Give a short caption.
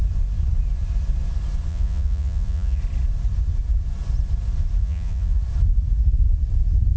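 Steady low rumble of bush ambience, with a few faint distant bird calls.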